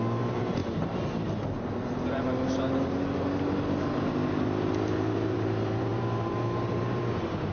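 The Golf's turbocharged VR6 engine, heard from inside the cabin, pulling hard at high speed with its pitch climbing slowly through one gear. Near the end the pitch breaks and drops.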